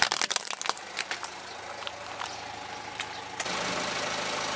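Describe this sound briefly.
A car engine idling as the car's tyre rolls over hard plastic toys one after another.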